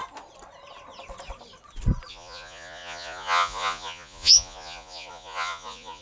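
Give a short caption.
Stripe-throated bulbul (cucak rawis) calling: short bursts of sharp, rapid high notes and a few quick falling chirps, spaced irregularly, with softer, lower chattering calls in between.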